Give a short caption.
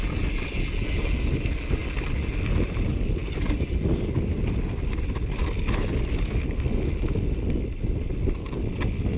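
Wind rushing over the microphone and the rumble of a mountain bike's tyres on a dirt and rocky trail, with short knocks and rattles from the bike over bumps.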